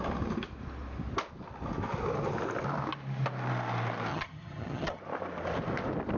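Skateboard wheels rolling over pavement and asphalt, with sharp clacks of the board popping and landing, the loudest about a second in and again about four and a half seconds in. A low steady hum sits under the rolling in the middle.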